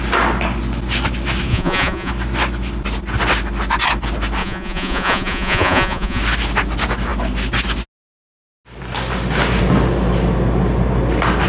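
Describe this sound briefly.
Paper and envelopes being handled on a table: sheets rustling and sliding, with scattered soft taps and clicks over a faint steady hum.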